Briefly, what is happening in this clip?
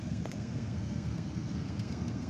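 Steady low rumble of tyre and engine noise heard inside a moving road vehicle.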